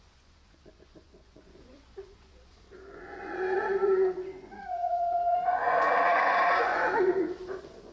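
Howler monkey howling: a series of calls that begins about three seconds in, swells to its loudest about six to seven seconds in, and dies away just before the end.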